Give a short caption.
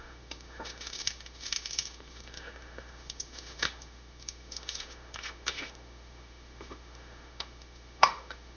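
Kitchen handling noises.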